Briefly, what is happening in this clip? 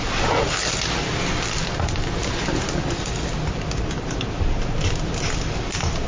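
A paper towel crinkles as a fish is patted dry.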